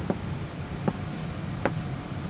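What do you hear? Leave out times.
Steady low hum of a parked airliner's cabin air system, with scattered sharp clicks and knocks from passengers moving about among the seats.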